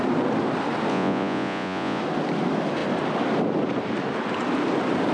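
Ocean surf washing in and breaking against a concrete seawall, with wind buffeting the microphone: a steady rush of water and wind.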